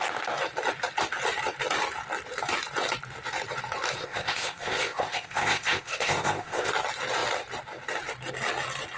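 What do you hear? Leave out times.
Plastic food packet crinkling and crackling as it is squeezed, worked and opened by hand, a continuous irregular rustle.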